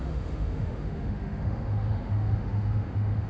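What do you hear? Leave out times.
Steady low rumble of road traffic, with a pulsing low hum underneath.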